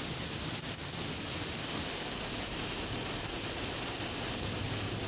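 Thunderstorm downpour: steady rain hiss, with two short ticks about a second in.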